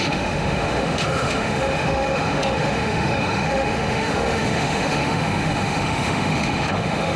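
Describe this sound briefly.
JCB 3DX backhoe loader running steadily with a high, constant whine, its bucket digging and scraping into sandy soil with occasional sharp knocks.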